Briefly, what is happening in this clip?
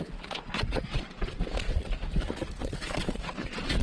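A trail runner's footsteps on rocky ground, with trekking-pole tips striking stone in quick, irregular clicks and knocks.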